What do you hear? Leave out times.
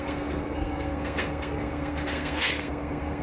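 Light clicks and taps of small tools and a circuit board being handled against a camcorder's metal chassis and a metal tray, at irregular moments, over a steady background hum.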